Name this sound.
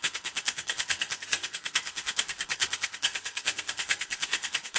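clicking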